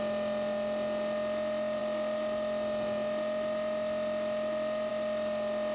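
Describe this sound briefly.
Blade 450 X electric RC helicopter in flight, heard from on board: the brushless motor, gears and rotors give a loud, steady whine at a constant pitch.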